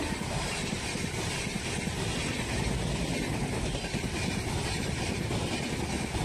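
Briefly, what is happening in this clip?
Passenger train hauled by an Indian Railways electric locomotive passing close by at speed.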